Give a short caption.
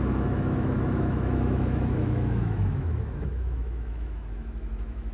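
SnoBear tracked ice-fishing vehicle running across lake ice, heard from inside its cabin.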